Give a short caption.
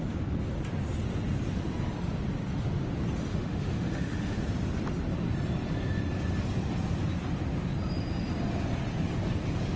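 Freight cars of a CSX mixed freight train rolling past, a steady rumble of wheels on rail.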